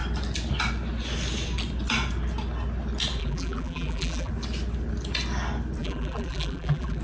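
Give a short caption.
Close-up eating sounds: chewing and wet lip smacks, with scattered short clicks, as rice and curry are eaten by hand and with a spoon. A steady low hum lies underneath.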